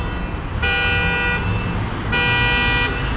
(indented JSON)
{
  "title": "vancouver, granville bridge, car alarm in parking area",
  "description": "in the night on the bridge, a car alarm starts as a transporter tries to hook it away from the parking lot. traffic passing by.\nsoundmap international\nsocial ambiences/ listen to the people - in & outdoor nearfield recordings",
  "latitude": "49.27",
  "longitude": "-123.13",
  "altitude": "20",
  "timezone": "GMT+1"
}